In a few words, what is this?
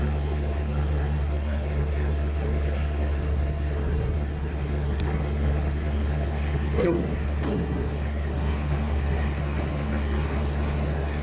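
boat engine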